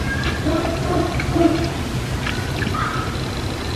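A dog barking faintly, a few short barks about a second in, then a couple more softer ones later.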